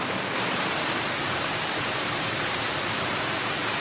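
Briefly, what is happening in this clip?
Small waterfall cascading over rock ledges into a rocky stream: a steady rush of falling water.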